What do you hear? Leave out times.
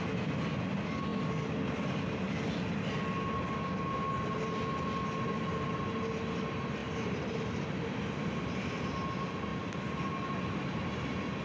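A mixed freight train's boxcars and tank cars rolling past on the rails: a steady rumble of wheels on track.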